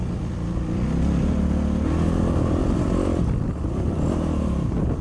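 2008 Yamaha YZ450F dirt bike's single-cylinder four-stroke engine running under way on a dirt trail, its note rising and falling as the throttle is worked.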